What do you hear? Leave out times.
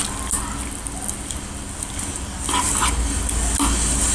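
Metal wire-mesh strainer clinking and tapping against a pot while squid rings are tipped into boiling water.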